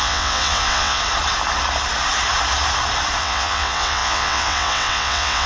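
Steady hiss of water splashing and trickling in a large outdoor fountain basin, over a low rumble.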